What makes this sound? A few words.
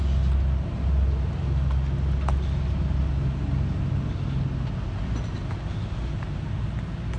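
diesel locomotive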